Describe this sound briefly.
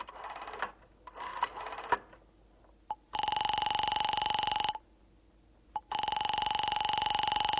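A telephone: three short runs of rotary-dial clicking.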